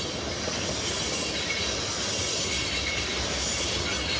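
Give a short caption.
Canadian National manifest freight train's tank cars rolling past close by, a steady loud clatter and rumble of steel wheels on the rails.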